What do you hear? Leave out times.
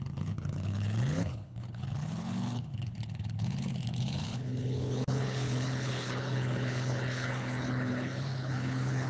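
Engines of lifted mud-bogging trucks revving hard through deep mud.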